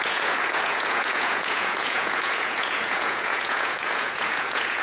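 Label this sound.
applause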